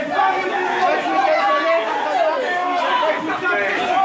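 A packed crowd of people talking over one another, many voices at once, in a metro station.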